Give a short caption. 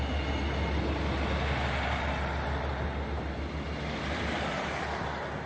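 Trains passing over a level crossing. First a diesel multiple unit approaches and passes with a steady low engine drone.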